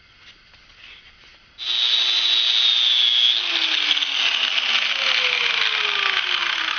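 Angle grinder with a sanding disc switched on about one and a half seconds in: a steady high whine at speed, then a rough grinding hiss as the disc bears on the steel, sanding the paint off a weld on a small hydraulic cylinder. The grinding eases a little near the end.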